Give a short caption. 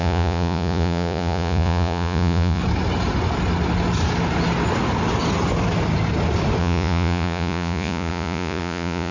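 Traffic and truck engine noise.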